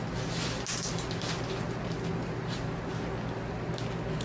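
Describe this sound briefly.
Cardboard vinyl record mailer being worked open against heavy packing tape: a handful of short, sudden rips and scrapes of tape and cardboard.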